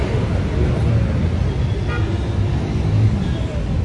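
City road traffic noise: a steady low rumble of vehicle engines, heard from a motorcycle riding in the traffic.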